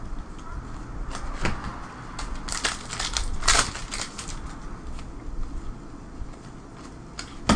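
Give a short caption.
Foil trading-card pack wrapper crinkling and cards being shuffled by hand, in irregular rustling bursts.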